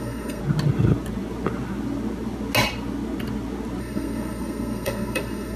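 Peterson Gem hook pick clicking against the security pins inside a Concept mortise lock cylinder under tension: scattered light metallic clicks, one sharp loud click a little before halfway, and two quick clicks near the end. A brief low rumble of handling about a second in.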